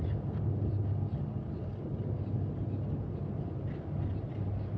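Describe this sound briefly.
Low, steady rumble of a distant diesel freight train approaching, its locomotives still far off.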